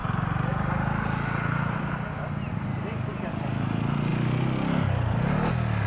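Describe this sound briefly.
Road vehicle engines running close by: a low engine drone that swells.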